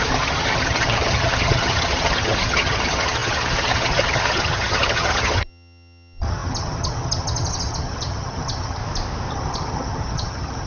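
Running water, a steady rush like a stream or small waterfall over rocks, that cuts off about five and a half seconds in. After a brief silence a bird calls over quieter background, repeating short high notes that slide downward, about once or twice a second, with a quick run of them early on.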